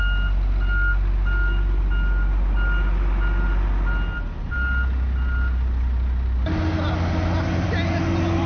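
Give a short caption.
Heavy road-roller diesel engine running close by, with a reversing alarm beeping at an even rate over it.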